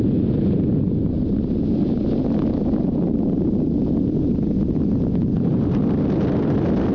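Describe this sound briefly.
Helicopter cabin noise: a steady low rumble with a faint whine.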